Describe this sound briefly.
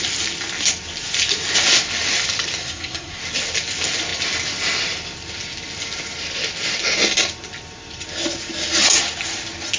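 Bubble wrap crinkling and cardboard box parts rustling as the packaging is handled with gloved hands.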